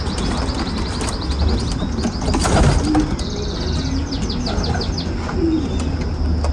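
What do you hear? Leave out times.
Racing pigeons cooing softly in their loft.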